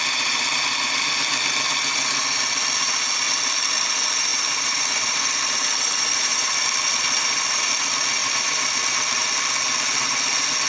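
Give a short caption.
Metal lathe running steadily while its cutting tool turns down a driveshaft tube, a continuous machine hum with high cutting tones.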